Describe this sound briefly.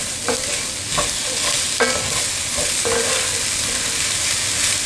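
A wooden spoon stirring and scraping rice and diced onion as they sizzle in a cast-iron pan.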